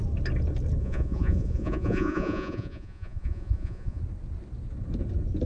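Wind rumbling on the microphone of a camera in an open boat, with scattered small knocks and clicks from the boat and fishing tackle and a brief louder noise about two seconds in.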